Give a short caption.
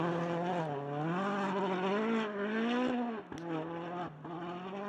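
Rally car engine revving hard as it comes past and pulls away, pitch rising and falling again and again with gear changes and lifts for the corners.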